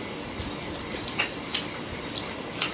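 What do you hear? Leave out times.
Eating sounds of two people eating by hand: scattered wet clicks of chewing and lip-smacking over a steady high-pitched whine.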